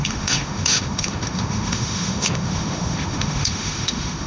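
A person chewing a mouthful of raw beef yukhoe, with faint wet mouth clicks and smacks and a few sharper ticks.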